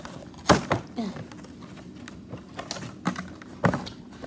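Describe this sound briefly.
Cardboard packaging and plastic capsule balls being handled while a toy box is opened: irregular clicks, taps and knocks over a low rustle.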